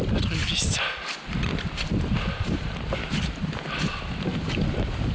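A person walking slowly through deep snow: footsteps and breathing about every second and a half, over wind rumbling on the microphone.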